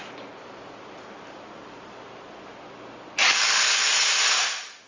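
ZIPPTORK cordless impact wrench driving a flange bolt for about a second and a half, loud and dense, then dying away as it stops at its set torque. A short click comes just before it, near the start.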